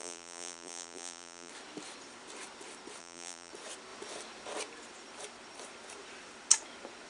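Paintbrush brushing glue over paper towel on a cardboard wall: soft, irregular scratchy strokes, several a second. There is one sharp click near the end.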